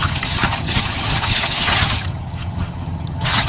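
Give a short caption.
A plastic bag crinkling and rustling as it is handled, in irregular crackles.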